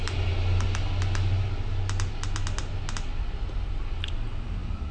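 Irregular small clicks of remote-control buttons being pressed, often two or three in quick succession, over a steady low hum. A louder dull bump about three seconds in.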